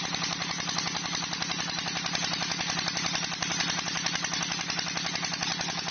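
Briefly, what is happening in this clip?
A 25 HP Petter diesel engine running steadily, driving a tubewell pump, with a fast, even chugging beat.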